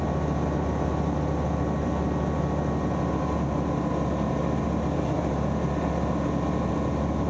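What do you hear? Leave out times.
Steady drone of a light aeroplane's single piston engine and propeller, heard inside the cockpit while the aircraft climbs.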